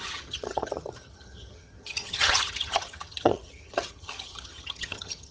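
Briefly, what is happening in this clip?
Hands squeezing and turning raw tuna chunks with spices and water in a clay pot: wet squelching and small clicks in irregular bursts.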